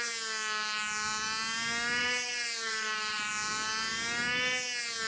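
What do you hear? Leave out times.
Small glow engine of a control-line Brodak Ringmaster model plane, an OS .25 LA, running steadily in flight.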